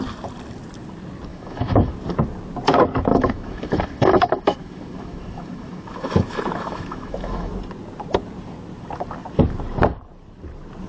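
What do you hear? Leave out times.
Water lapping against a fiberglass bass boat's hull.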